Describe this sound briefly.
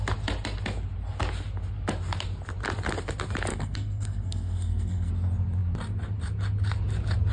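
Paper crafting by hand: paper being scraped, crinkled and cut, with many irregular sharp clicks and snaps over a steady low hum.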